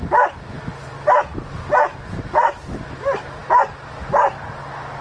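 A dog barking repeatedly, about nine short barks with a brief pause near the end.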